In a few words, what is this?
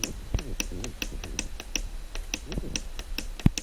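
appliance button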